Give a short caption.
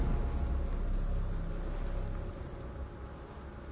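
Sea surf breaking and washing over a boulder shore.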